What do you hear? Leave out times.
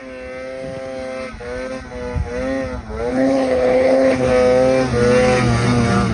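Snowmobile engine revving as the sled rides through deep powder, its pitch rising and falling with the throttle.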